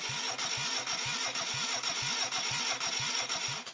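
Starter motor cranking a Reliant Fox four-cylinder engine that turns over without firing: a steady whine over an even chugging of about six compression pulses a second, stopping just before the end. It is being spun for a compression test of cylinder 4, on a battery that is getting weak.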